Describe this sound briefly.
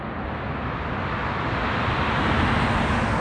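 A vehicle engine running, with a low hum under a broad rushing noise, growing steadily louder.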